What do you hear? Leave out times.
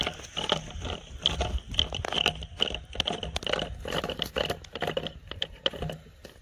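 Rope being hauled in hand over hand across grass.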